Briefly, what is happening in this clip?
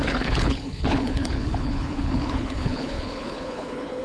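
Something moving along with a steady hum over wind rumble on the microphone.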